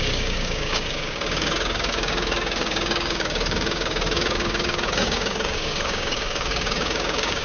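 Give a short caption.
Tractor diesel engine running steadily close by.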